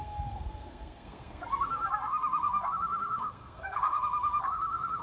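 Common loon tremolo call: a rapid, wavering, laughing call in two runs of about a second and a half each, with a short gap between them. A held tone fades out in the first second.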